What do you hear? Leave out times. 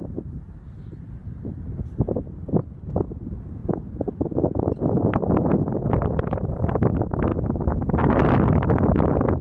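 Strong wind buffeting the camera's microphone: a heavy low rumble that rises and falls in gusts.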